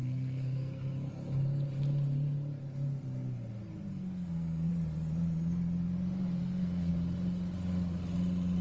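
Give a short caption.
Lamborghini Aventador Roadster's V12 through an aftermarket exhaust, running at low revs while moving slowly.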